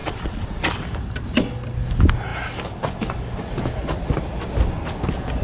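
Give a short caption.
Clicks and knocks of test leads and a clamp meter being handled at an outdoor electrical disconnect box, over a low steady hum.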